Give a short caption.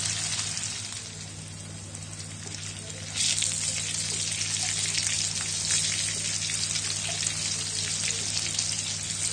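Slices of steamed tofu-and-chicken nugget sizzling as they deep-fry in hot oil in a wok.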